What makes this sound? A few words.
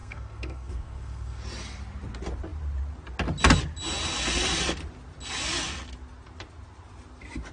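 cordless drill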